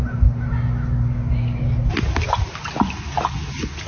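Black jaguar lapping water from a tank: a quick, irregular run of wet clicks and splashes that starts about halfway through, after a steady low hum cuts off.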